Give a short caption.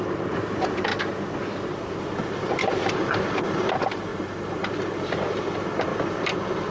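Rustling and handling of clothing and sleeping-bag gear.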